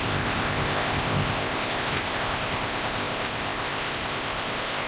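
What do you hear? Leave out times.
Rain falling at the front edge of a thunderstorm, a steady even hiss with no thunder.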